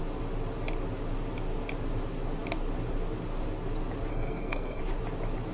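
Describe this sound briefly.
Computer keyboard keys clicked sparsely and irregularly, about eight clicks spread across the stretch, over a steady low hum.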